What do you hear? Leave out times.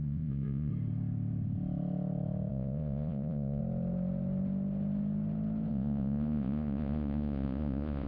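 Sport motorcycle engine running under way at road speed, with wind rushing over the microphone.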